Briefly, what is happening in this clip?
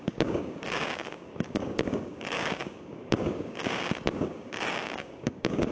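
100-shot, 1.2-inch firework cake (R7108 'Prometey') firing shot after shot, with launch bangs and aerial bursts.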